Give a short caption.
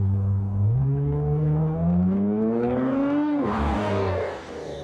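2017 Acura NSX's twin-turbo V6 through an Armytrix titanium exhaust, accelerating hard and passing by loudly.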